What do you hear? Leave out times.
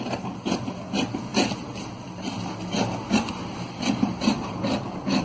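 Fabric scissors snipping through folded cloth.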